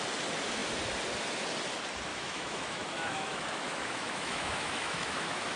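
Steady rushing of river water running over a shallow, stony riffle at the shore.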